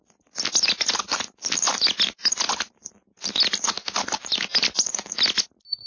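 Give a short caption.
Electrical signal of a flickering neon candle-flame bulb on 120 V DC, taken across a series resistor and fed straight into an audio input: a dense, scratchy crackle that breaks off in short gaps. It plays at normal speed.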